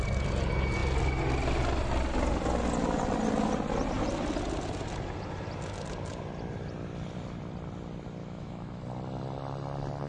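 Mil Mi-24V Hind helicopter's rotor and twin turboshaft engines passing low and then flying away. The sound is loudest a few seconds in and grows fainter from about five seconds in as the helicopter recedes.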